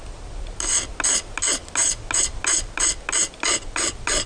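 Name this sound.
scraping tool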